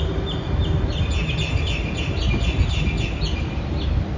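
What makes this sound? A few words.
bird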